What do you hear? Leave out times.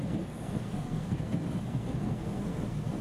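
Running noise heard inside a JR Central 313 series electric commuter train car: a steady low rumble of wheels on rail, with a few faint clicks.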